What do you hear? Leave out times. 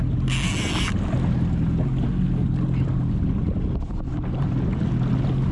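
Jet ski engine running steadily at low speed with a low hum.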